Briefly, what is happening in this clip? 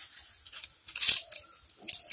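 Raw julienned potato sticks tipped into a large aluminium cooking pot, with scattered short clicks, rustles and light scrapes as they land and settle.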